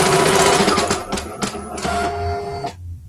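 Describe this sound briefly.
CNY E900 computerized embroidery machine stitching a test design at steady speed.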